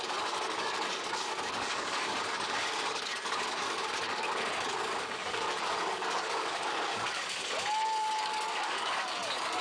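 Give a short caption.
Mine-train roller coaster climbing its chain lift hill: a long, steady mechanical clatter from the train and lift.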